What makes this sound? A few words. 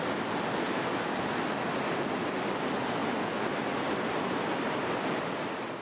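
waterfall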